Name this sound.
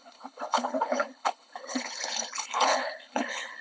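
pond pump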